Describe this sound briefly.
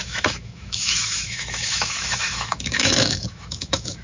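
Scissors trimming the edges of a paper sheet: a run of short, sharp snips.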